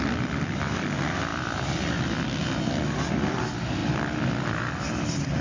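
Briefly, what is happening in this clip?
Several motocross bikes racing over a dirt track, their engines revving up and down as they ride past one after another.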